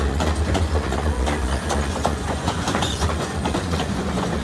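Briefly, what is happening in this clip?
Alaska Railroad passenger train rolling past, a steady low rumble with dense, rapid clicking and clacking of its wheels over the rails.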